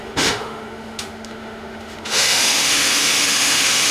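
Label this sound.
drill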